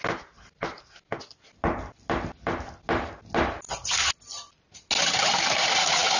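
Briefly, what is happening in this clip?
Kitchen sounds of making dough: a run of sharp clinks and knocks of utensils on a stainless steel mixing bowl.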